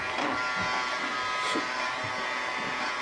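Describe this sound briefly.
Battery-powered toy upright vacuum cleaner running, its small motor giving a steady buzzing whine as it is pushed over carpet.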